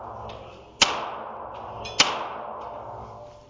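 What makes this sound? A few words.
pistol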